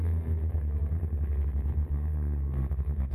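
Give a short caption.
Snowmobile engine running hard under load.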